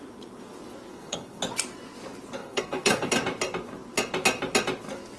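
Metal spoon scraping and clicking against a glass pie dish as crumbly, overcooked fudge is pressed down. A quick, irregular run of scrapes and clicks starts about a second in and gets busier after about three seconds.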